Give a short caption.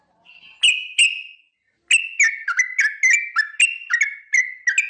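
Yellow-vented bulbul singing.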